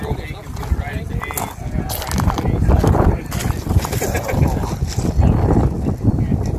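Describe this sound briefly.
Footsteps crunching irregularly on railroad track ballast, with faint voices behind.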